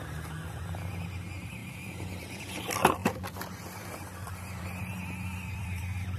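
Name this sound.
RC crawler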